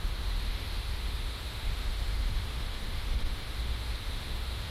Taitung Airport, Taiwan - In the square outside the airport
In the square outside the airport
Taitung City, Taitung County, Taiwan, 30 October, ~12:00